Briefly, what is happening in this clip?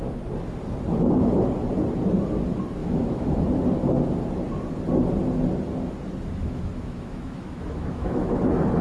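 Thunder rumbling from a moderate thunderstorm.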